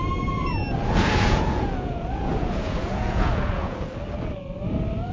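FPV racing quad's four brushless motors (Racerstar BR2306S 2700KV) spinning three-blade DAL 5045 props, heard through the onboard camera's microphone: a whine that rises near the start, dips and wavers with the throttle, then climbs again near the end. Two short bursts of rushing air, one about a second in and one near the end.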